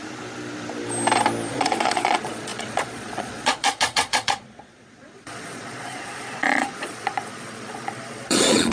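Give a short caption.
Hammer tapping a metal handle into a carved hardwood cabinet door.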